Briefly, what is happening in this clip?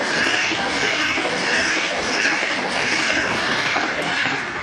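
A high-speed electric express train passing close by at speed.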